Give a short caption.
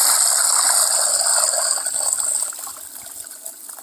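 Water poured from a basin of cracked pigeon peas through a wooden-framed mesh sieve into a plastic basin.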